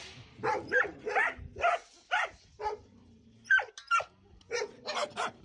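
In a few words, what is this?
dog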